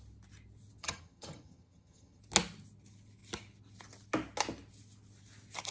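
Pokémon trading cards being handled and flipped through: a string of separate sharp flicks and snaps as cards are slid off the stack, the loudest about halfway through, then a quick flurry of card handling at the very end.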